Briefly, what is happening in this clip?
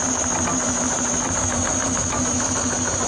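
Richpeace computerized leather sewing machine running, its needle stitching rapidly over a steady high whine.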